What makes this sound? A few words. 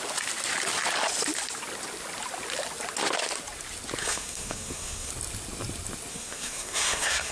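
water splashing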